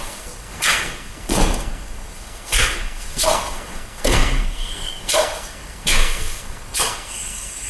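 ITF TaeKwon-Do uniforms (doboks) snapping sharply with each punch, block and kick of a pattern, some strikes with a thud of feet on the floor mats: about ten short cracks, irregularly spaced, roughly one a second.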